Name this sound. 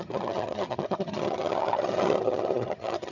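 scraping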